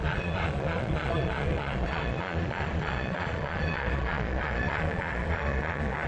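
Steam-locomotive chuffing with hiss from the sound system of an HO scale model of Great Western No. 90, at an even beat of about three chuffs a second as the engine passes. The chuffs grow a little louder near the end.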